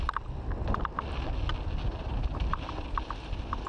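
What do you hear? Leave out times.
Wind rushing over an action camera's microphone during a fast mountain-bike descent on a dirt trail. Tyres rumble over the dirt, with clusters of short rattles and clicks from the bikes.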